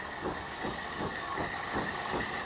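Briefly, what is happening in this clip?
LSWR T3 Class 563 steam locomotive working a train on the approach, its exhaust beating in a steady rhythm over a hiss of steam. It grows steadily louder as it nears.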